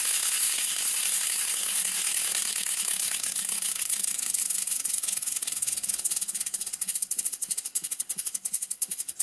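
Two-cylinder double-acting oscillating (wobbler) model engine running fast on compressed air, its exhaust puffs blurring into a continuous hiss. From about six seconds in the air pressure is turned down and the engine slows, the puffs separating into a rapid, distinct chuffing beat.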